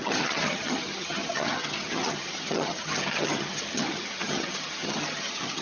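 Construction-site noise: a steady hiss with irregular knocks and clanks scattered through it.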